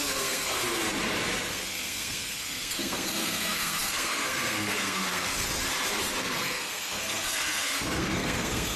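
Handheld angle grinder with a cut-off disc cutting through a corrugated steel decking sheet: a loud, steady hiss of the disc in the metal, with the motor's pitch dipping and rising as the cut loads it. The sound falls away near the end as the cut stops.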